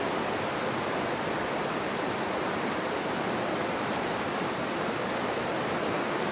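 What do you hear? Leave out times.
Steady rush of a fast, high-gradient mountain river running over rapids and a riffle.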